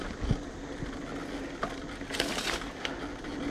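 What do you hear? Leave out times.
A mountain bike rolling fast over a dirt trail.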